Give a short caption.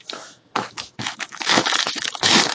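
Plastic and foil wrapping being torn and crinkled open on a box of trading cards.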